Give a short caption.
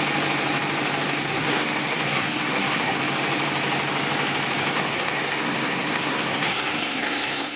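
Sawmill running.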